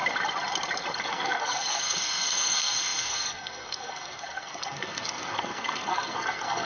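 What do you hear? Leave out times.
Scuba diver's breathing heard underwater.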